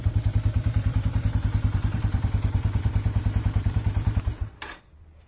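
Minsk motorcycle engine idling with an even, rapid beat, then shut off about four and a half seconds in, followed by a single sharp knock.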